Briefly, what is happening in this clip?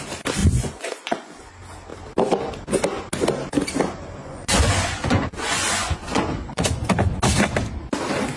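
Hands unpacking parcels: plastic packaging crinkling, packing tape being peeled off a cardboard box, and cardboard and plastic containers tapping and scraping, heard as many short, irregular crackles and knocks.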